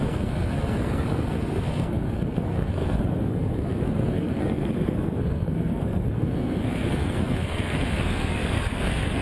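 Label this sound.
wind noise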